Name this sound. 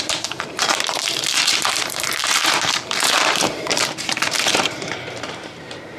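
foil wrapper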